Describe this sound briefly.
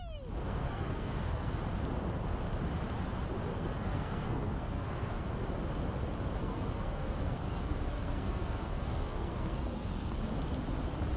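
Steady rush of wind over the camera microphone during a parachute descent under canopy.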